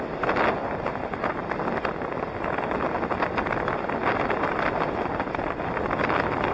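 Steady rush of wind over the microphone of a camera moving along the road, mixed with rolling road noise.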